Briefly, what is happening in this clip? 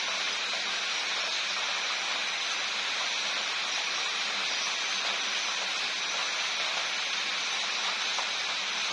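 Steady rain falling, a dense, even hiss that keeps up without a break.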